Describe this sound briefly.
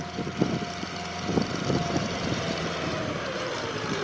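Fiat 640 tractor's diesel engine running under load as it pulls a cultivator, growing louder as it approaches.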